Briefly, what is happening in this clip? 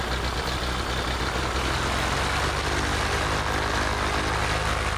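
Paramotor engine idling, spinning a freshly repaired carbon-fibre propeller on its first run.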